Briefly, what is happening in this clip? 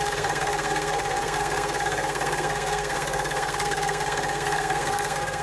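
Steady mechanical hum with a fast, even rattle underneath, starting abruptly and holding level throughout.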